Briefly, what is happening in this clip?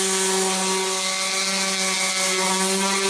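Bauer random orbital sander running steadily against plywood, with a steady humming pitch.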